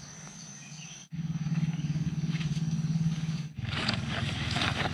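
Steady high drone of forest insects, broken by two abrupt cuts, with a low steady hum between them. Near the end come crackling footsteps through dry leaf litter.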